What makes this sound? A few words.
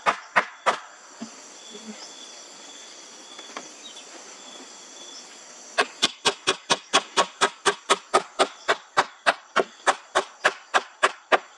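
hatchet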